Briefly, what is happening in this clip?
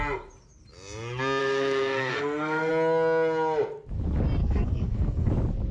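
Calves mooing: two long, loud calls.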